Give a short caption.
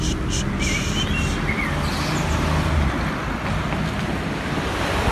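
A car passing on the street.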